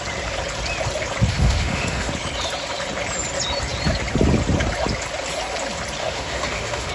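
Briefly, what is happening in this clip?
Steady background hiss like trickling or running water.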